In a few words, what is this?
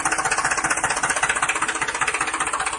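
tractor engine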